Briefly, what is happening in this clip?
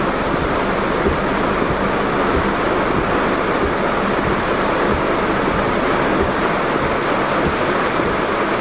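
Heavy typhoon rain pouring steadily, heard from inside a car, with many small irregular hits of drops on the body.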